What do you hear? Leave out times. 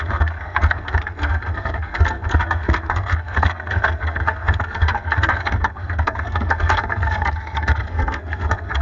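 Homemade battery-powered tracked robot driving, its drive motors and gearing running steadily with a dense rattle of the tracks, heard from a camera mounted on the robot's body.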